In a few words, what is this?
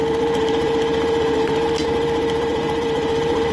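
buttonhole machine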